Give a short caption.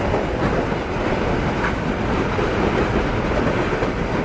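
Double-deck passenger coaches rolling past on the track, a steady rumble of wheels on rail with a clickety-clack as the wheels run over the rail joints.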